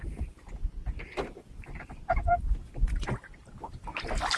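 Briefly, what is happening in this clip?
Wind on the microphone and handling knocks on a small boat as an Australian salmon is released over the side.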